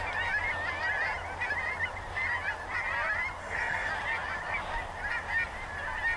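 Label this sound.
waterfowl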